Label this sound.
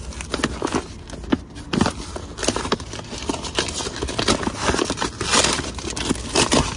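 packaging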